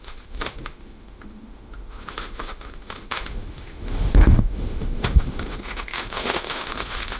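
Clear plastic shrink-wrap on a CD jewel case being slit with a knife and peeled off, with scattered clicks at first and dense crinkling and tearing in the second half. A single thump comes about halfway through.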